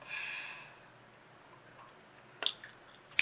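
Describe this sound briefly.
Wet mouth sounds of gum chewing and lips pressing together.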